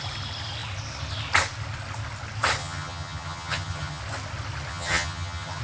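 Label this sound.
dog swimming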